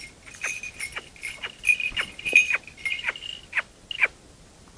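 Small bell worn by a hawk jingling in a quick, irregular series of short rings as the hawk tears at prey on the fist.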